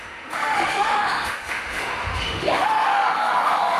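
Handball game in a sports hall: the ball bouncing on the hall floor amid shouting voices of players and spectators, with one rising shout a little past the middle.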